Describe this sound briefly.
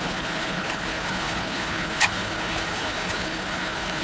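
Steady background hum with a few constant tones, and scattered light clicks and ticks from gloved hands handling the black-coated bayonet blade.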